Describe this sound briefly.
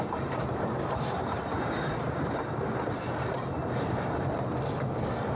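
Steam-hauled narrow-gauge train running, heard from the carriage: a steady rumble with the clicking of wheels over rail joints.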